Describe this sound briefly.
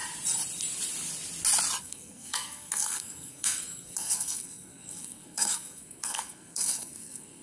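Steel spoon stirring raw prawns coated in chilli powder and salt in a bowl.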